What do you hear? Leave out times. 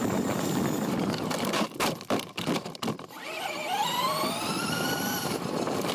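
Electric RC car's motor whining, its pitch rising and falling over and over as the car speeds up and slows, over the rumble of its tyres on gravel and pavement.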